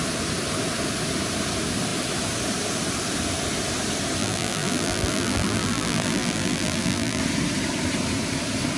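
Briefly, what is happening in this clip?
Waterfall: falling water rushing steadily.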